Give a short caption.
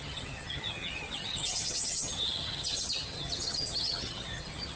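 Dawn chorus: several songbirds singing at once, short chirps, trills and whistled phrases overlapping throughout, over a faint steady low background noise.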